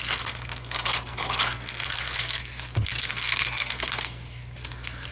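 Clear plastic cover film on a diamond painting canvas crinkling in irregular crackles as a hand pulls it back from the sticky canvas and smooths it down. A soft thump comes about two and a half seconds in, and the crinkling dies down a second or so before the end.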